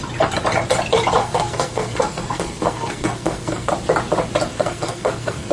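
Diet Coke glugging out of a large plastic bottle into a glass: a quick, uneven run of glugs, about three or four a second, that stops shortly before the end.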